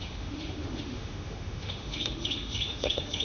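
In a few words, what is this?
boot in mud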